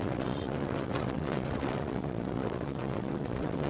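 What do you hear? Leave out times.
Loud, steady wind buffeting the microphone of a phone carried on a moving motorcycle, over the motorcycle's running and road noise.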